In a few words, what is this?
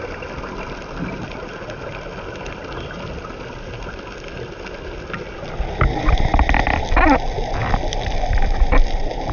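scuba bubbles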